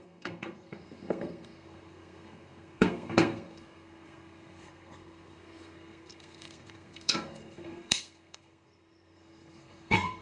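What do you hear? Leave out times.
Sharp clicks and metallic knocks as a plastic miniature circuit breaker is fitted onto a steel DIN rail and a metal cover plate is handled against the metal distribution box.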